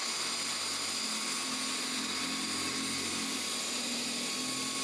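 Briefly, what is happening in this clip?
Baseus 15,000 Pa cordless handheld car vacuum switched on.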